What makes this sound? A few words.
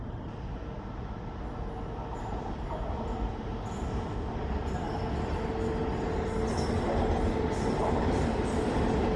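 freight train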